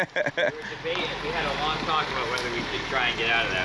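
Indistinct talking over a steady low engine idle, with a few short sharp sounds in the first second. The idle comes from the tow truck that has just backed up the driveway.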